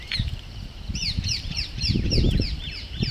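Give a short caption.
Songbirds chirping.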